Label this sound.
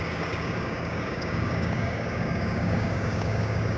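diesel engine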